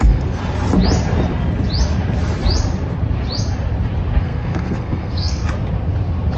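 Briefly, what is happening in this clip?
A small bird chirping.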